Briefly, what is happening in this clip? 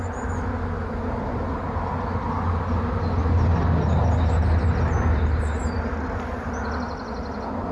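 Swarming honeybees in flight.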